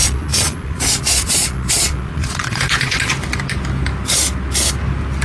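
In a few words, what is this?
spray can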